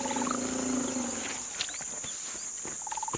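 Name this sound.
elephant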